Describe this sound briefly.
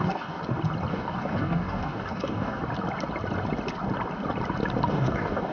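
Underwater ambience on a scuba dive: a steady rush of moving water flecked with many small crackling clicks, ending in a brief knock just before the sound cuts off.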